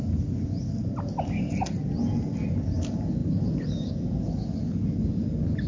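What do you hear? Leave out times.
Partridge (teetar) calling.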